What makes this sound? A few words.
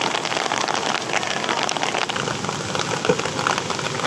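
rain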